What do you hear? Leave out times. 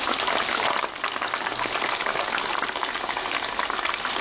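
Chicken wings deep-frying in hot oil in a wok: a steady, dense sizzle full of small pops.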